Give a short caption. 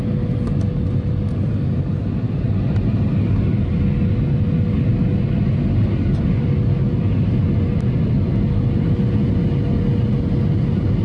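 Steady low rumble of a jet airliner in flight heard from inside the passenger cabin, engine and airflow noise with a faint steady hum running through it.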